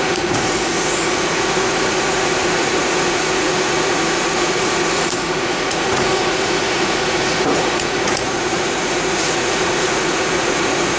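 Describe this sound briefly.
1991 Mazak ST-20 CNC turning center running with a steady hum holding several constant tones, broken by a scattering of sharp clicks and clunks as the tailstock and its quill move up to the workpiece and back.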